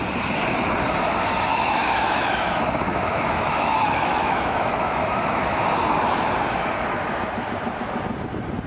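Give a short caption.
Electric multiple-unit trains running through a station.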